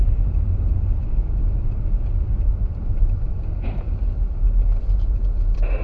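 Steady low road and engine rumble inside a moving car's cabin. About five and a half seconds in, a harsher, higher noise joins for about a second.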